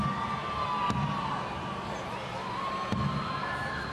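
Stadium crowd cheering and shouting, with a few held calls rising above the noise. A low thump comes about once a second.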